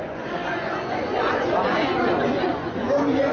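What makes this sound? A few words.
chatter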